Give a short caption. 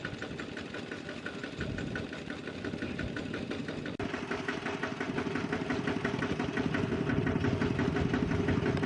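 Single-cylinder diesel engine of a two-wheel walking tractor running hard with a rapid, steady knock as it labours to pull a loaded rice trailer out of deep mud.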